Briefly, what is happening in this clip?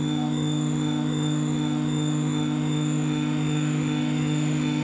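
Steady electrical hum on the aircraft's intercom audio: several constant tones, unchanging in pitch and loudness.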